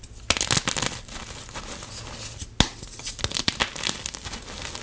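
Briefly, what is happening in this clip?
Blocks of dyed gym chalk snapped and crushed by hand.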